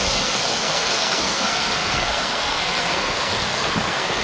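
Spring-fed creek water running steadily, an even rushing hiss.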